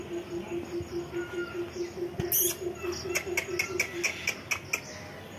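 Animal calls outdoors: a low, even pulsing call repeating about four to five times a second, stopping a little past halfway. A brief loud crackle about halfway in is followed by a quick run of about eight sharp chirps.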